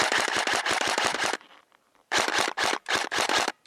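KWA AEG3 airsoft electric rifle firing on full auto, rapid sharp clicks at about ten shots a second: one burst of about a second and a half, then three short bursts in quick succession.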